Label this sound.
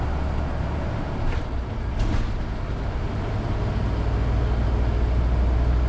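bus engine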